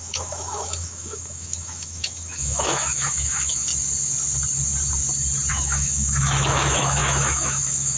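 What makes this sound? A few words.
insects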